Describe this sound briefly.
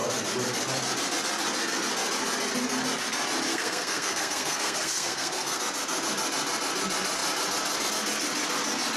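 Continuous loud hissing static, steady throughout, with a few brief faint voice-like fragments in it.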